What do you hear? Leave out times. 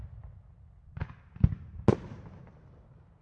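Aerial firework shells bursting: nearly twenty sharp bangs in loose groups, each trailing off in a rolling echo.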